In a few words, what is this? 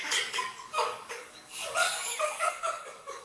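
laughter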